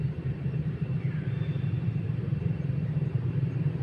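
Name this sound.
traffic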